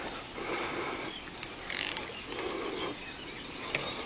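Fishing reel being wound while a hooked tench is played: faint mechanical clicking and whirring, with a short louder rattle about two seconds in.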